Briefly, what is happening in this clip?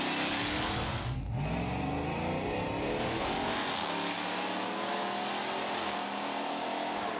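Supercharged 5.7 Hemi V8 of a 2011 Ram 1500 at full throttle down a drag strip, heard inside the cab: the revs climb and drop back at each gear change.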